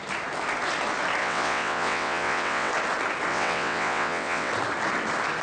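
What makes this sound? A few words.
applause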